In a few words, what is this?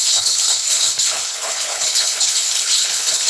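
puffing rice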